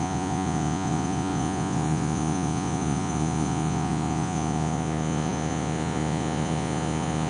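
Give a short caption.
Candy front-loading washing machine in its spin cycle, drum and motor running at a steady speed with an even hum and whine.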